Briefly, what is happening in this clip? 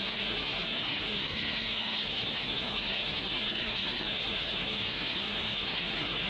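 Refrigeration plant keeping the ice block frozen: a steady hiss with a faint low hum underneath, unchanging throughout.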